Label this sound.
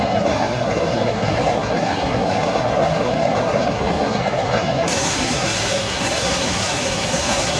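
freight train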